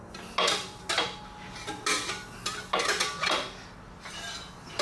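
Metal wrench clinking and clanking against the big-block Chevy engine in about half a dozen sharp, uneven strikes, as the engine is turned over by hand so the distributor gear meshes with the oil pump drive and drops into place.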